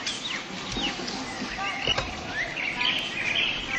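Birds chirping and calling in many short rising and falling notes over steady outdoor background noise, with one sharp knock about two seconds in.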